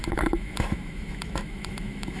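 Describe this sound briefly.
Footsteps and knocks while walking down a ship's interior corridor.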